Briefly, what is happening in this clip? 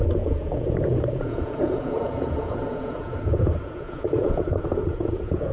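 Scuba diver's exhaled bubbles rumbling and gurgling past an underwater camera in four long bursts, with short quieter pauses between them as the diver breathes in through the regulator.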